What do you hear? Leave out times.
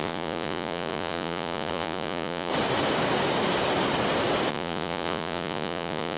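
Steady rush of flowing stream water.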